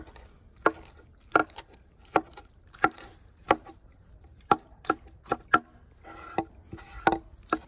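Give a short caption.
A knife chopping on a wooden cutting board.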